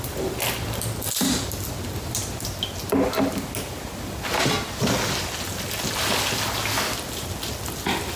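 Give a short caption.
Gloved hands tossing shredded pulled pork with juices and barbecue sauce in a stainless-steel bowl: soft wet squishing with scattered clicks and knocks.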